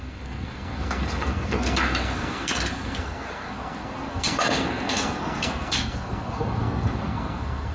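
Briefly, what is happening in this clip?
Irregular knocks, clanks and rattles of a metal motorcycle shipping crate being taken apart, over a steady low rumble.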